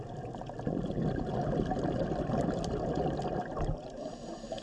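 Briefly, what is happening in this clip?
Scuba diver breathing through a regulator underwater: a thin hiss on each inhalation.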